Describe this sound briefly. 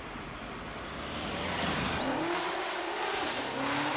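A run of BMW M cars with turbocharged straight-six engines accelerating away and passing, each engine note climbing in pitch and dropping back at gear changes, in several short clips cut one after another.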